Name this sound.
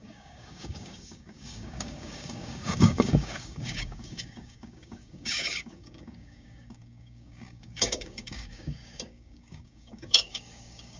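power tool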